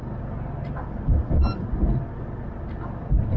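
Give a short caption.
Boat engine running steadily at low speed, a low hum.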